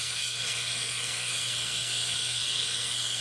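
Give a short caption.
Oxy-fuel torch flame hissing steadily at full heat as it melts platinum in a crucible, with a steady low hum underneath.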